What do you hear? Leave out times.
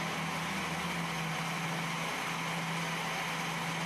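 Aircraft pushback tug's engine running steadily while it tows an Airbus A340 by a tow bar on the nose gear.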